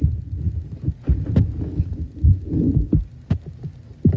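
Irregular dull thumps and a few sharp clicks as hands handle and put down playing cards on a mattress.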